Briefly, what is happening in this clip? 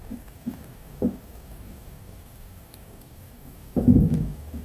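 Hands squishing and kneading a no-glue clear slime made from hand soap in a small bowl: a few faint, soft wet squelches.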